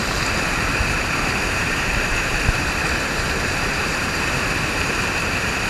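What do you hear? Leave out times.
Steady rush of a shallow stream pouring over rocks in a riffle, an even hiss of moving water.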